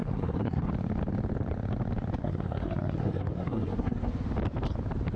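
Motorcycle engine running steadily while riding along at road speed, with wind buffeting the microphone.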